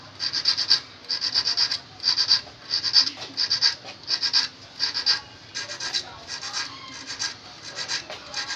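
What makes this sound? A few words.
file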